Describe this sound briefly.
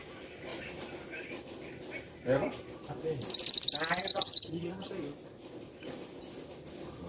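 A male scarlet minivet (mantenan) calling.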